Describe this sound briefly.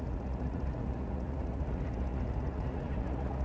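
Steady low background rumble.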